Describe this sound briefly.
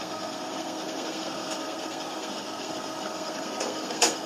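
Steady whir of a desktop PC's cooling fans and power supply running, with a constant hum of several tones.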